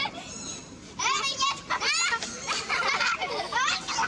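Infant long-tailed macaque crying: a series of short, high-pitched, sharply rising-and-falling screeches in two runs, starting about a second in.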